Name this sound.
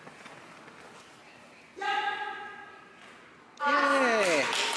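voice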